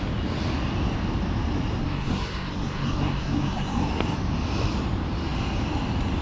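Steady, loud rumbling noise on the microphone of the camera mounted on the e-bike, with faint high tones coming and going.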